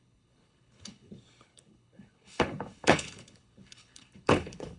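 Three loud, sharp knocks, about half a second and then a second and a half apart, as a wrench is worked against the stiff lock nut on a motorcycle rear shock absorber to break it loose, with lighter clicks of the tool between.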